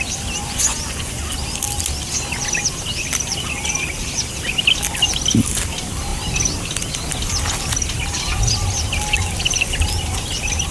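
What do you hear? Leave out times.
Small birds chirping and calling continually.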